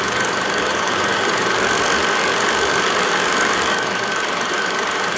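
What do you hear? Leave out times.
Film projector running: a steady, fast mechanical clatter with a faint high whine.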